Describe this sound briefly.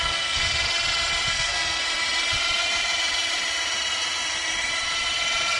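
12-volt battery-powered electric motor of a motorized airplane towbar running steadily under load as it moves a light aircraft on its nose wheel: a high, even whine that holds its pitch.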